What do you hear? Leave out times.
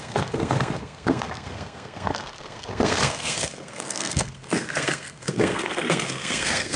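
Clear plastic bag crinkling and rustling in irregular crackles as it is pulled off an air fryer.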